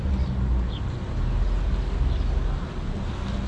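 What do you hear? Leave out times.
A car driving, with a steady low rumble of engine and road.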